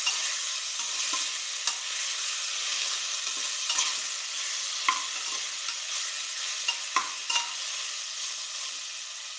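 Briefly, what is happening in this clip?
Chicken pieces, onions and whole spices sizzling as they fry in oil in a pressure cooker, stirred with a steel spoon that scrapes and clicks against the pot now and then.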